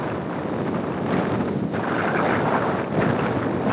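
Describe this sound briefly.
Wind rushing and buffeting over the microphone of a camera mounted outside a moving car, with the car's road noise underneath, swelling and easing a little.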